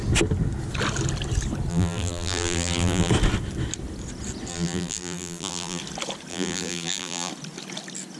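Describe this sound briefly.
Baitcasting reel cranked in while fighting a hooked bass that splashes at the surface, with scattered sharp clicks.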